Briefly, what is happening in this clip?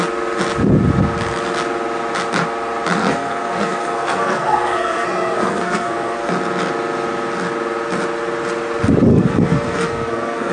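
Foam brush dabbing and rubbing sealer over the resin drills of a diamond painting, heard as soft scattered taps and scrapes.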